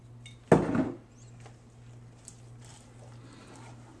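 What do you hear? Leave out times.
A plastic spatula stirring and mashing thick bait dough in a plastic tub, with scattered light knocks and scrapes against the tub.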